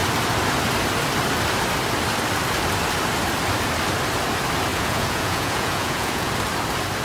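Heavy rain mixed with hail pouring down onto paved ground in a steady, loud roar that cuts off abruptly near the end.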